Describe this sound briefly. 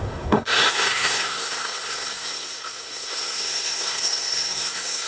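A band saw cutting through a thick glued-up block of 1x4 lumber, sawing out a curved profile: a steady rasping hiss with a thin high whine.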